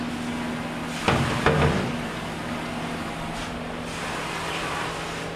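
Metal pans clanking against a stainless-steel sink twice, about one and a half seconds in, over a steady low hum.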